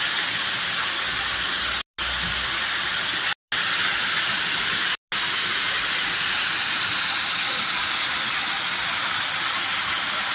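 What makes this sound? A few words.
ambience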